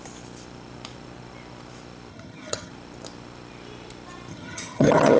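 A few faint, sharp snips of flush side cutters cutting small burrs off a plastic model kit part, spaced a second or so apart, the loudest about halfway through, over quiet room tone.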